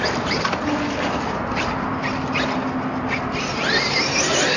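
Traxxas X-Maxx electric RC monster truck running on a dirt track over a steady rush of noise with scattered ticks. Near the end its motor gives a rising high whine as it accelerates.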